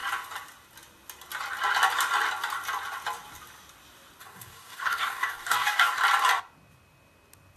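Empty metal drink can rolling on its side across a marble tabletop, a rattling rumble in three stretches that stops about two-thirds of the way in. It is being pulled along by a plastic pipe that has been charged by rubbing with cloth, which attracts it through induced charge.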